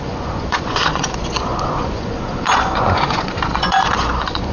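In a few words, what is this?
rocks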